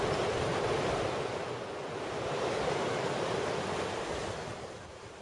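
Surf breaking and washing over a rocky shore, a steady rushing wash of waves that fades out near the end.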